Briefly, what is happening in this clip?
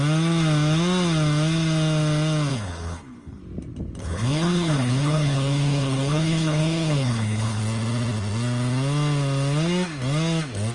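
Large Husqvarna two-stroke chainsaw running low.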